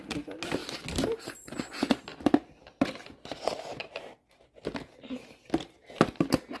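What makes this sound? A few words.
rustling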